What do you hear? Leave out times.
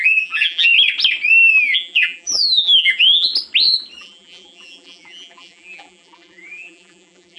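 Oriental magpie-robin (kacer) singing.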